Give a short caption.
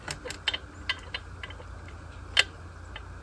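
Scattered light metallic clicks and taps as an Alaskan chainsaw mill's clamp is fitted to the chainsaw bar and its bolts are worked with the chainsaw's bar wrench, over a steady low rumble.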